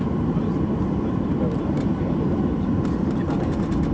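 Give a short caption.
Boeing 737-800's CFM56-7B turbofan engines running during taxi, heard inside the cabin as a loud, steady rumble with a faint steady whine above it.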